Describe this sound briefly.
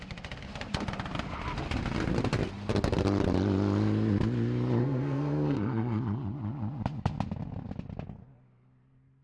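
Mitsubishi Mirage Proto rally car engine accelerating hard. Its pitch climbs and drops back with each gear change, and the exhaust lets off a stream of crackles, pops and bangs.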